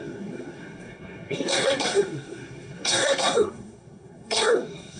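A person coughing close by in three short fits, each of two or three coughs, about a second and a half apart.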